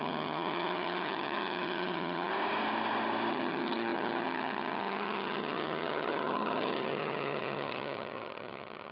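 Small 4x4 off-roader's engine revving up and down, its pitch rising and falling several times, with water splashing as it drives through a shallow pool. The engine fades near the end, and a sharp click comes just before it ends.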